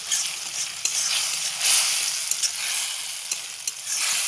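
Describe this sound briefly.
Thick tomato-and-jaggery chutney sizzling in a kadai while a metal spatula stirs and scrapes it, with many small clicks of the spatula against the pan. The mixture has cooked down almost dry and sticky.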